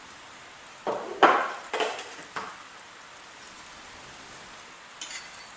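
Stainless-steel kitchenware clattering: a quick run of four or five knocks and clinks about a second in, then a single light metallic clink with a short high ring near the end, like steel parts of a phin coffee filter being handled.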